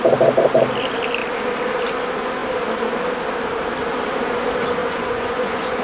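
A cluster of package honeybees buzzing steadily inside a top-bar hive, with a short louder pulsing buzz about half a second in.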